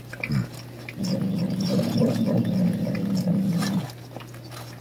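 Cat growling low and rough for about three seconds, starting about a second in, while it licks a Churu paste treat from a tube, with small licking clicks. It is the defensive growl of a fierce cat being hand-fed during taming.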